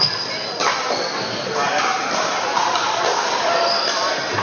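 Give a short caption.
Pickleball rallies in a large gym: sharp pops of paddles hitting a plastic ball and bounces on the hardwood floor, many times from several courts, with short sneaker squeaks and background chatter echoing in the hall.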